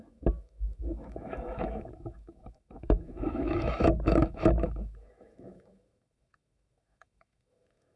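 Muffled underwater noise of a swimmer moving through the water, with a deep rumble and several sharp knocks, the loudest about two and a half to four and a half seconds in. It dies away about five and a half seconds in.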